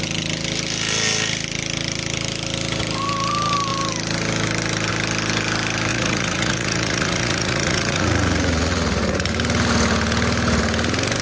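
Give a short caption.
Walk-behind rotary lawn mower's small petrol engine running steadily.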